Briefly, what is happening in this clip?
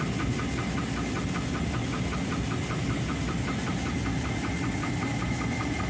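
Steady mechanical running, like an engine or motor-driven machine, with a constant high whine over a fast, even pulsing drone that never changes.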